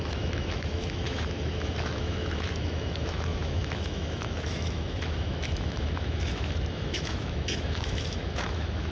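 Wind rumbling on the microphone over a steady outdoor hiss, with a few faint clicks scattered through.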